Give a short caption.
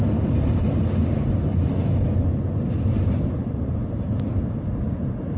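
Container freight train wagons rolling over a concrete railway viaduct in a loud, steady low rumble.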